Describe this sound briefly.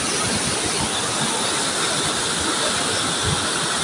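Fast-flowing mountain river in spate: a steady rushing of whitewater over rocks.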